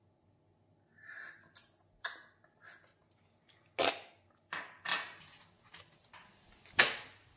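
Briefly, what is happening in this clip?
About a dozen sharp taps and clicks, spread unevenly: eggs being cracked and their shells pulled apart by hand over a stainless steel sink to separate the yolks.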